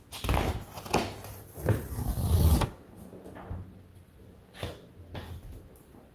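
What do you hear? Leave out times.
A Post-it note being peeled from its pad and handled close to the microphone.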